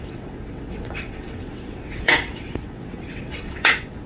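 Two sharp clinks, about a second and a half apart, of a metal fork knocking against a glass mixing bowl as noodle salad is tossed and served; the rest is quiet room tone.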